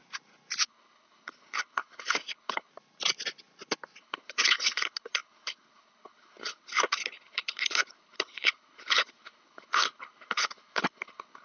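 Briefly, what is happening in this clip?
Paper being folded and creased by hand into an origami box: irregular crinkling and rustling with sharp crackles, coming in clusters with short pauses between.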